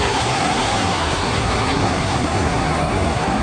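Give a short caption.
Mercedes-Benz Citaro single-deck diesel bus pulling away: its engine note rises as it moves off.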